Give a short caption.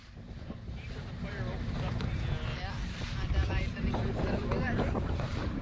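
Motorboat running across a lake, engine hum under heavy wind rushing over the microphone.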